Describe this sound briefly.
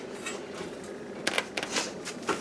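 Steady low hum of an electric garage heater's fan running, with scattered light clicks and taps as its sheet-metal louvers and housing are handled and tilted.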